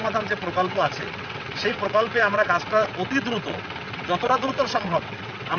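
A man talking inside a car cabin, with the car's engine idling as a steady low hum underneath.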